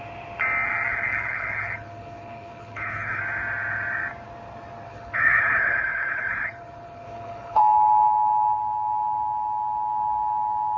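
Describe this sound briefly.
Emergency Alert System test through an AM radio's speaker.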